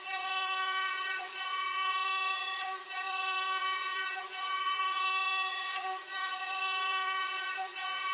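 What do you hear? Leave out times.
CNC router spindle spinning up to speed.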